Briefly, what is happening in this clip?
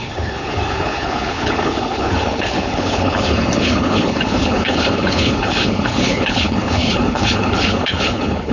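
Long wooden chopsticks clicking and scraping against a steel mixing bowl, with rapid uneven taps as small fish are tossed in dry batter flour, over a steady background hiss.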